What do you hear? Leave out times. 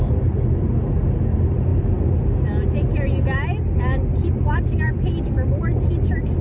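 Steady low road-and-engine rumble inside the cabin of a moving car, with voices talking over it now and then.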